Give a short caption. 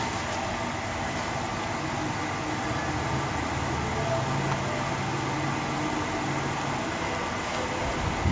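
Steady background noise, like a running fan or air conditioner.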